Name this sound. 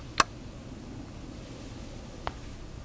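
air rifle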